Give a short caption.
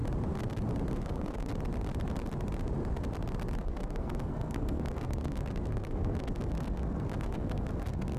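Steady wind rushing over the microphone of a motorcycle cruising at highway speed, with the bike's engine and tyre noise blended underneath.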